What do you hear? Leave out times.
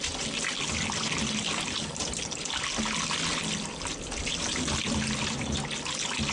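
Well water running from a hose into a metal colander of boiled noodles in a stainless-steel sink, splashing steadily while hands rinse the noodles.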